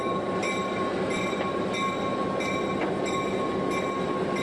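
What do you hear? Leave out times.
EMD SW9 switcher locomotive running and rolling along the track, its diesel engine giving a steady, loud rumble.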